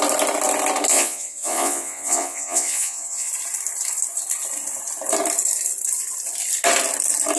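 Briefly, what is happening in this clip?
Tap water running in a steady stream into a plastic basin, splashing over a washing machine's plastic lint filter as it is rinsed by hand.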